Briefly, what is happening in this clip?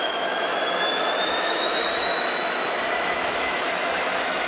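Freight train rolling past.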